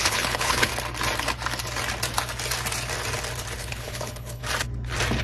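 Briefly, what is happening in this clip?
Parchment paper crinkling as it is folded and crimped shut around a salmon fillet to seal a papillote.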